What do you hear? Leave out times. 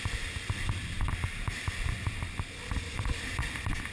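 Airsoft gunfire in an indoor arena.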